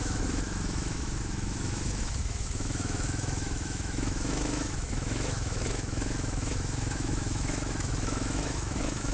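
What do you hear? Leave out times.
Trials motorcycle engine running under load at low, changing revs while riding a rough, rocky trail.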